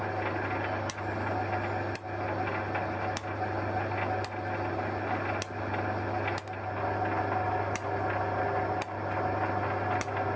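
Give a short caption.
Lathe running steadily, driving a Eureka form relieving tool that is form-relieving the teeth of a gear cutter.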